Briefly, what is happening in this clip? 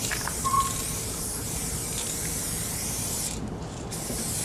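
Aerosol spray-paint can spraying.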